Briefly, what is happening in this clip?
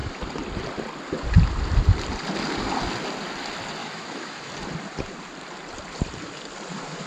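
Water rushing steadily.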